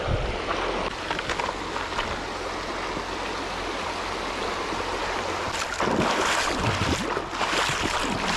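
A shallow river running fast over stones, a steady rush of water, with louder splashing from about five and a half seconds in.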